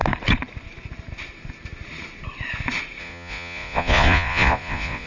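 Rod-and-reel handling noise from an angler fighting a hooked fish: two short clusters of sharp knocks and thumps, one at the start and one about four seconds in, over a faint wash of sea and wind.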